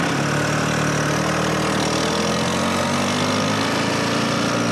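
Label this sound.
snowmobile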